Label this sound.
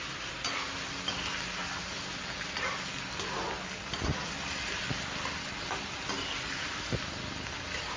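frying potatoes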